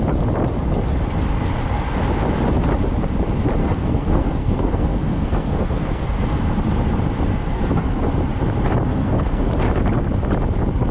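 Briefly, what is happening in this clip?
Steady, loud wind buffeting on the microphone, heaviest as a low rumble, from riding a bicycle at racing speed.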